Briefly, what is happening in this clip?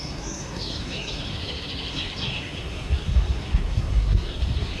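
Songbirds singing in spring woodland, with repeated high chirps and fast trills.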